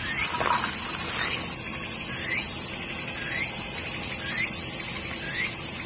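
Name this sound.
cicada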